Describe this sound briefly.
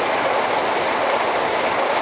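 Passenger train of stainless-steel coaches passing at close range.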